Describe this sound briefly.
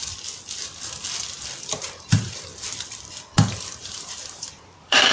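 Wooden rolling pin working dough between two sheets of plastic wrap: a few light knocks and faint rustling of the plastic.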